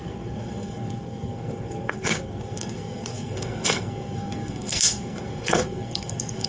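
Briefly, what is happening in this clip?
Hands poking, squeezing and stretching DIY clay-textured slime, which gives off irregular sharp crackles and crinkly pops.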